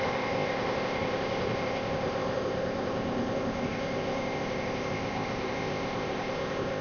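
Motors and propellers of a radio-controlled C-124 Globemaster II model plane, heard from a camera on board in flight: a steady drone of several tones over rushing noise, with some of the tones shifting in pitch near the end.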